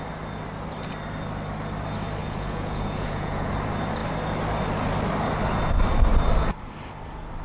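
Vueling Airbus A320's IAE V2500 jet engines on final approach: a steady rumble with a faint high whine. It grows louder, then cuts off abruptly about two-thirds of the way in, leaving quieter outdoor noise.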